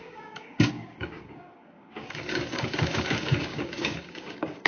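Sewing machine stitching a short seam run of about two and a half seconds, starting about two seconds in. A sharp click comes about a second in and another just before the end.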